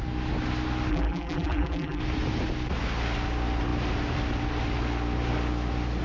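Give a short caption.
A small motorboat under way: wind buffets the microphone hard and water rushes and splashes past the hull.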